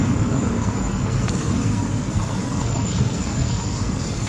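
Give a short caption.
Forest insects keep up a steady, thin, high-pitched drone.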